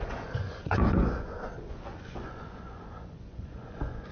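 A single sharp knock about a second in, of wood set down on a wooden workbench, then quiet shop room tone with a faint tap near the end.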